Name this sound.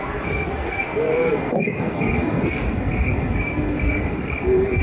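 insect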